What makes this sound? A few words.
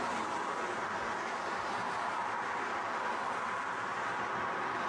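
traffic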